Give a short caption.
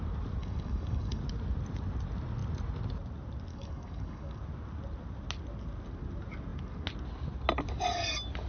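Wood fire crackling with small snaps over a low steady rumble.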